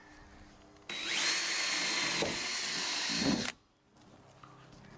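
Cordless drill boring a pilot hole through a roof fan's plastic mounting flange into the bus roof: about a second in the motor spins up to a steady high whine, runs for about two and a half seconds and stops abruptly.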